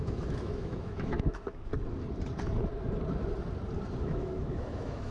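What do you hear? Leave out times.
Pro scooter's wheels rolling over asphalt, with wind rumble on the body-mounted camera and frequent short sharp clacks as the deck and wheels take bumps.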